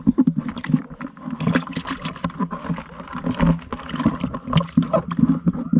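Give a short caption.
Water sloshing and splashing irregularly in a plastic pot as it is swished and rinsed out by hand with pond water.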